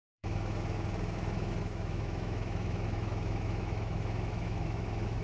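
Small boat's engine running steadily under way, with a constant low hum and a hiss of wind and water over it, after a short silent gap just at the start.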